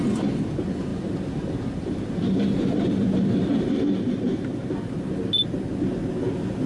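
Freight cars rolling over a road grade crossing: a steady rumble of steel wheels on rail, with one brief high-pitched squeak a little over two-thirds of the way through.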